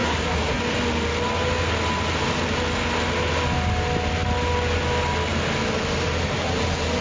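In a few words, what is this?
excavator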